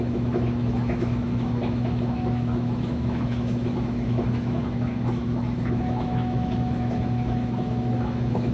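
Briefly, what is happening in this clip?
Consul 16 kg top-load washing machine draining: its drain pump hums steadily while soapy water pours from the drain hose into a plastic basin with a bubbling, splashing patter.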